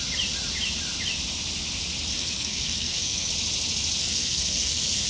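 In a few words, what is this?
insects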